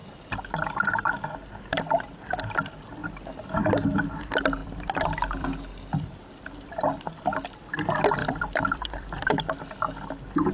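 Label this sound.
water splashing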